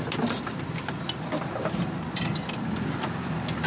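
Off-road vehicle's engine running steadily at low revs, heard from inside the cabin, with scattered sharp knocks and clicks as the vehicle jolts along a rutted dirt track.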